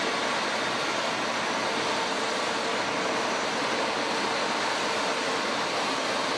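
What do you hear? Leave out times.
Jet airliner engines running steadily, a loud even rushing noise with a faint steady hum under it.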